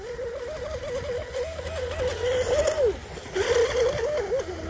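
Electric RC speedboat's brushless motor and propeller whining at speed, the pitch wavering with the throttle. The whine drops about two and a half seconds in and picks up again a moment later, with a hiss of spray as the boat passes close.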